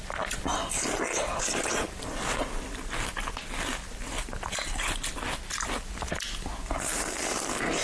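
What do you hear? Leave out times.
Close-miked biting and chewing of a frozen basil-seed ice slab: a dense run of crunching, crackling clicks.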